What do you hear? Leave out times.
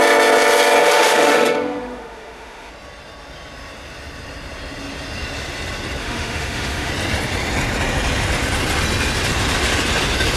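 CSX freight locomotive's air horn sounding three blasts.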